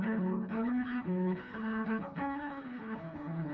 Place du Capitole, Toulouse, France - Cellist Play
Cellist Play Wirth background Sound
Worker Cleaning Facade Building, car trafic
captation : zoom h4n
France métropolitaine, France, 27 April 2021, 09:30